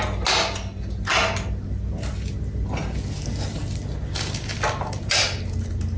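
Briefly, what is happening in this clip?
Scattered sharp metal clicks and clinks as a bolt-on differential brace and its bolts are worked into place against an ATV's rear differential.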